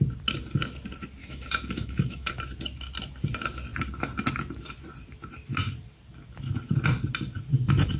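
Long Allen key turning the bolts that hold a top-feed fuel rail to an intake manifold: irregular light metallic clicks and scrapes as the key is worked in the bolt heads.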